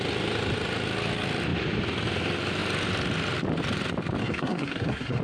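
Motorcycle engine running steadily while riding along a street.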